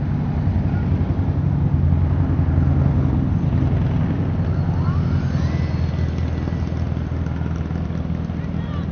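Heavy wind rumble and beach surf, with a radio-controlled model airplane's motor winding up in a rising whine about four and a half seconds in and holding a steady high note as the plane takes off from the sand.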